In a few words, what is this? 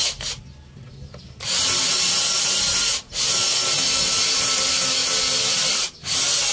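cordless drill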